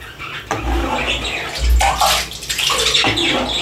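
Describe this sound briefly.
Milk sloshing as a spoon stirs it in a metal pan, with a few sharp knocks.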